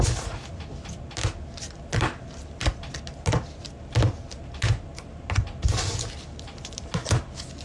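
A series of sharp, light clicks and taps at uneven gaps of about half a second to a second, like small hard objects being handled or keys pressed on a desk.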